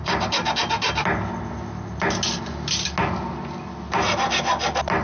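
Rasping, scraping strokes in quick bursts of sharp clicks over a low steady drone.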